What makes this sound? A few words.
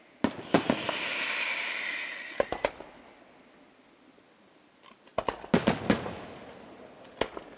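fireworks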